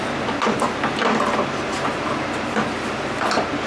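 Plastic featherboard being handled and shifted on a table saw top: a few light clicks and knocks, the loudest about half a second in and just past a second.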